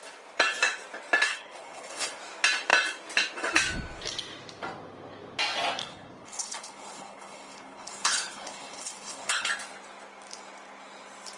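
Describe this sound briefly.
Metalworking in a steel workshop: steel parts and hand tools clinking and knocking many times.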